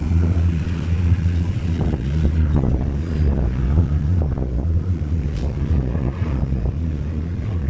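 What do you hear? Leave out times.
Freight train of open-top wagons rolling past at close range: a steady rumble with clatter from the steel wheels on the rails, and wind buffeting the microphone.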